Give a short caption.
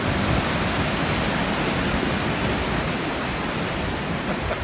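Sea surf breaking on the rocks at the foot of a cliff, a steady wash, mixed with wind.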